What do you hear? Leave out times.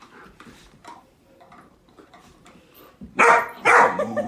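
Puppy barking.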